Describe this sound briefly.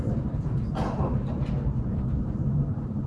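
Steady low mechanical hum, with faint talking over it in places.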